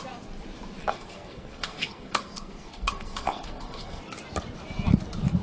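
Pickleball rally: paddles striking a plastic pickleball back and forth in a quick series of sharp pops. A louder low sound comes near the end.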